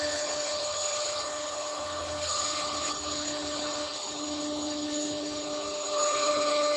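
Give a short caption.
Hitachi wood router on a Zenbot CNC machine running at speed and cutting through 3/4-inch wood: a steady motor whine.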